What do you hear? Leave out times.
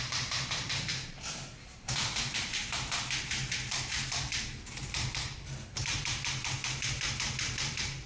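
Old manual typewriter being typed on quickly.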